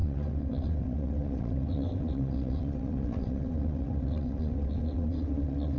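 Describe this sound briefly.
Freight locomotive running under way, heard from the cab: a steady rumble with a constant low drone, and clusters of short faint high chirps now and then.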